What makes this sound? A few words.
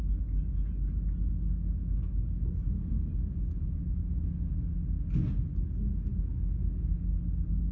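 ship engine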